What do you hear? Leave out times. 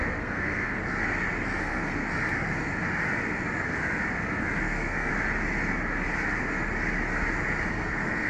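Many crows cawing at once, their calls overlapping into a continuous chorus.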